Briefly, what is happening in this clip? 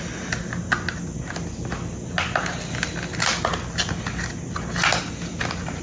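Rustling, crinkling and tearing of packaging as a Pokémon trading card pack is pulled from a Happy Meal box and torn open, with light clicks of the cards being handled. The sounds come in many short, irregular crackles and ticks.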